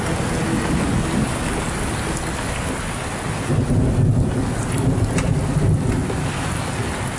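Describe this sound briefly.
Heavy rain with rolling thunder, a recorded storm ambience ending an atmospheric black metal intro; the low rumble swells several times.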